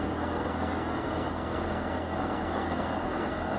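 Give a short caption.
Honda Cross Cub 110's single-cylinder four-stroke engine running steadily as the motorcycle cruises along, heard from the rider's position. Its pitch shifts only slightly, over a constant rush of noise.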